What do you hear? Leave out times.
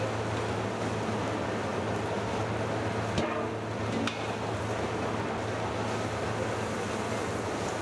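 Industrial stir-fry kettle with a motor-driven scraper arm running: a steady machine hum under a dense, even hiss as the ingredients are swept around the hot steel pan, with a couple of brief knocks.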